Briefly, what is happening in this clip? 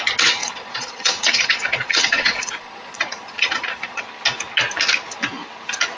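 Typing on a computer keyboard.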